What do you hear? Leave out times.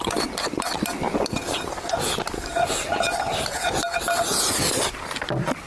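Chopsticks clicking and clinking against ceramic rice bowls, many quick separate taps, with noisy eating sounds from bowls held to the mouth.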